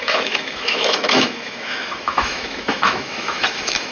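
A 3.5-inch floppy disk is pushed into a Macintosh IIci's floppy drive, a check of the drive's alignment. There is a sharp clack about a second in as the disk seats in the drive, a second clack near three seconds, and lighter clicks and handling noise around them.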